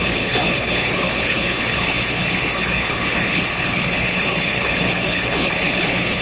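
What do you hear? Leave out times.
CNC slitting and rewinding machine running, its servo-driven rollers and winding unit making a steady, even drone with several high whining tones over it and a few faint ticks.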